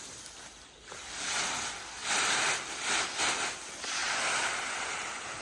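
Dry grain feed being poured out and shifted onto a pile, a rushing hiss that comes in several surges, loudest about two and a half seconds in.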